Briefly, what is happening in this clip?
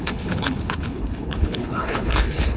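A cat's claws scratching and catching on a weathered wooden plank and a large leaf as it paws and bats at them: a run of sharp clicks and scrapes.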